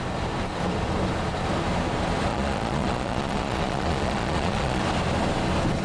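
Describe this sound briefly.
Cab noise of a 1960 Austin LD light truck on the move: the engine running steadily under way, mixed with road and wind noise.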